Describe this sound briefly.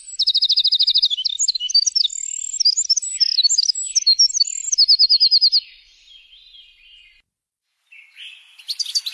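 Songbirds singing.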